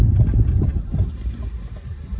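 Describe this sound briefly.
Car driving round a roundabout, heard from inside the cabin.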